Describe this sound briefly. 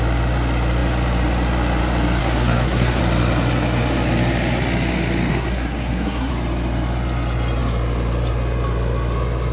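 YTO 604 4x4 tractor's diesel engine running steadily under heavy load as it pulls a three-tine deep plough through the soil to break up the hard pan.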